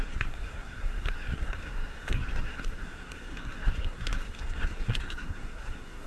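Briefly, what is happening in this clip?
Mountain bike rolling over a rocky dirt trail: tyres crunching and the bike rattling, with frequent sharp clatters. A low wind rumble on the microphone runs under it.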